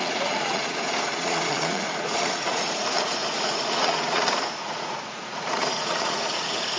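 Benchtop wood lathe running with a hand-held gouge cutting into the spinning wood blank: a steady, rough scraping and rumbling. The cutting noise eases briefly about five seconds in, then picks up again.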